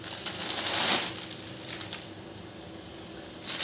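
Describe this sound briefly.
Plastic packaging, a courier mailer and a clear plastic wrapper, crinkling and rustling in irregular bouts as it is handled and opened.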